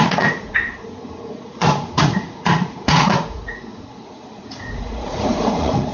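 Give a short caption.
The domed aluminium lid is set and shifted on an aluminium steamer pot.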